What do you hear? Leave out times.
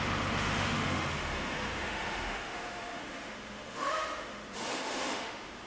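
Paccar MX13 inline-six diesel engine running steadily at a constant speed.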